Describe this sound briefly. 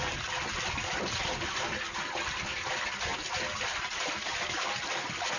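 Water pouring steadily from a plastic jerrycan's spout into a plastic barrel of water, with a quick regular pulsing through the stream.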